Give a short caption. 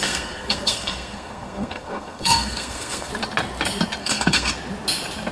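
Lever-action T-post puller being pumped to jack a steel T-post out of the ground: many sharp metal clicks and clanks at an irregular pace, with a few longer scraping rattles.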